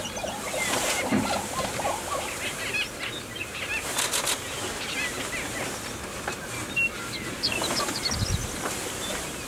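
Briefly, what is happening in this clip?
Prairie chickens displaying on a lek: a busy chatter of short cackling calls.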